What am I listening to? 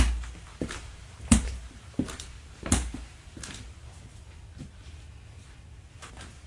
Sound effects > Human sounds and actions
walking with cane - various
I couldn't find any sounds of people walking with canes that fit my needs so I made some myself. This is just me (an able-bodied 30-something) walking back and forth in front of my mic using a walking cane in different manners with different gaits. Some on vinyl kitchen floor, some on hardwood hallway floor.